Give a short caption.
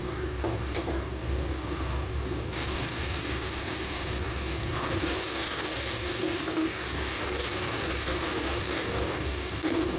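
Onion and spice masala sizzling in a metal pan on the stove, a metal spoon stirring it and clicking against the pan now and then.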